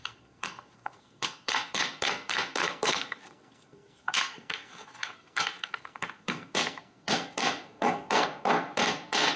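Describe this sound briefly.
Wire being hand-wound into a coil around a steel rod to make flat-belt lacing.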